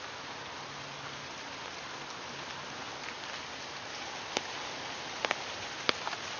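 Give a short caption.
Steady rain.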